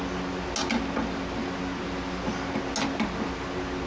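Sharp metal clicks and taps of a wrench against the saddlebag's mounting bolts and nuts: one at the start, two about a second in and two near three seconds, over a steady low hum.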